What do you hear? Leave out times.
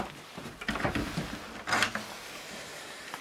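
Wooden door being pushed open and walked through: short scrapes, knocks and rustles.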